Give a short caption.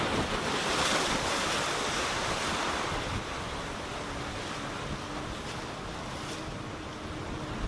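Surf and wind buffeting the microphone.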